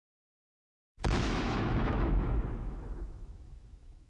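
A sudden deep boom about a second in, the explosion-like impact effect of a logo intro, its low rumble dying away over the next few seconds.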